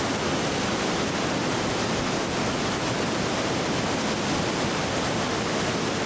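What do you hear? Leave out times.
River in flood surging through rapids over the falls.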